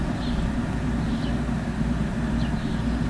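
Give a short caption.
Outdoor ambience.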